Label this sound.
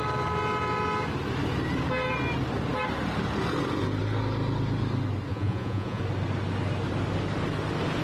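car horn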